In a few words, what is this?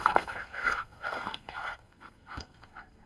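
book pages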